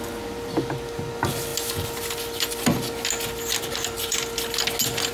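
Hand-turned brake caliper piston wind-back tool screwing a rear caliper piston back in: irregular small clicks and scraping of metal on metal, starting about one and a half seconds in.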